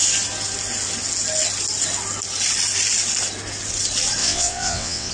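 Water spraying from a garden hose, a steady hiss with light pattering as it lands on the ground.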